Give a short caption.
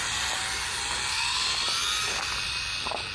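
Arrma Senton RC truck's electric motor and drivetrain whining, rising in pitch as the truck accelerates away at full throttle on a speed run, with tyre hiss.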